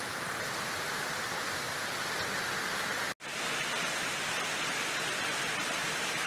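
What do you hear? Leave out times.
Heavy rain pouring down steadily.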